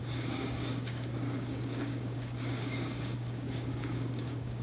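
Edwin Jagger DE89 double-edge safety razor scraping through lathered stubble on the neck: a few faint, scratchy strokes.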